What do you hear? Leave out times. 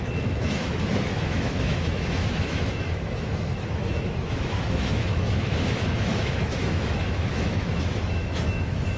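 Freight cars of a CSX continuous welded rail train rolling past: steel wheels rumbling on the rails with repeated clicks and knocks.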